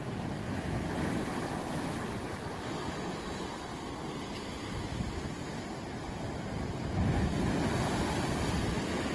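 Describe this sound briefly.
Sea waves breaking over rocks and washing up a sandy shore.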